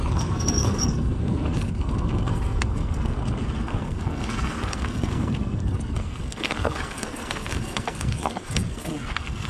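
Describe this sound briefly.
Mountain bike riding fast down a dirt forest singletrack, heard from a camera on the bike or rider: steady wind rush over the microphone with tyre roar and the rattle and knocks of the bike over roots and bumps.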